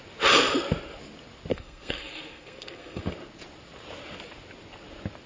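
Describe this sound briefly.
A climber scrambling over granite.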